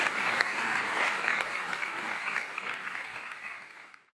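Audience applauding, the clapping growing fainter and then cutting off abruptly near the end.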